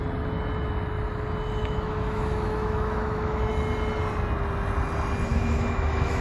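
Distant aircraft motor droning at a steady pitch that drops slightly about four and a half seconds in, over a low rumble of wind on the microphone.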